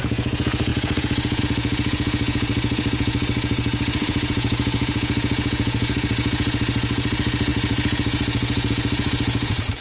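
Dirt bike engine idling with a fast, even thump, cutting off at the very end.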